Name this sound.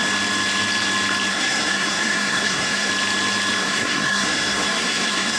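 pump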